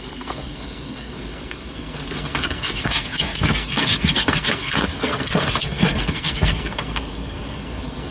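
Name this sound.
dog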